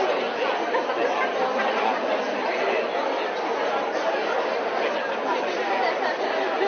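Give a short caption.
Lecture audience talking in pairs all at once: a steady hubbub of many overlapping conversations, no single voice standing out.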